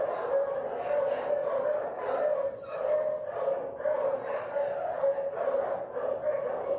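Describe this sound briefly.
Many shelter dogs barking and yipping at once in the kennel building, a dense, unbroken din of overlapping barks.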